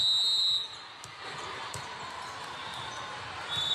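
Referee's whistle: one blast lasting about half a second, a little way in, and a shorter whistle near the end. Under it is the echoing din of a busy volleyball hall, with scattered ball thuds and voices.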